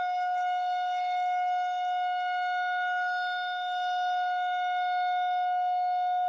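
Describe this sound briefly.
Federal Signal 2001-SRN electromechanical warning siren sounding its steady alert tone at a fixed pitch. The loudness swells and fades slowly as the horn rotates.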